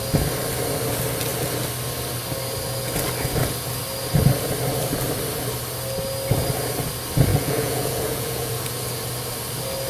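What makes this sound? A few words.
vacuum cleaner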